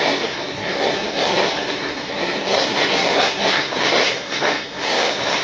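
Model train running on the layout's track out of frame: a steady rattling run with irregular clicks from the wheels on the rails.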